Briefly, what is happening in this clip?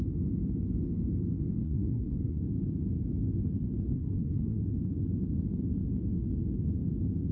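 Airliner cabin noise.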